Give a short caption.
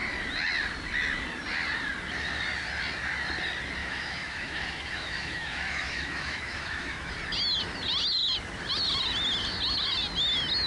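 A black-headed gull colony calling.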